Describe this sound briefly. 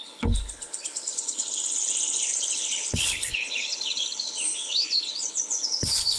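Birds chirping and singing throughout, with several sharp knocks as clay hut pieces are set down on sand.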